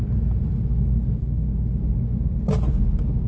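Steady low background hum, with one sharp knock about two and a half seconds in.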